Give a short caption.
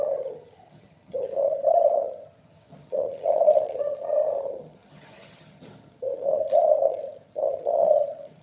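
Young female spotted dove of the Malaysian strain cooing.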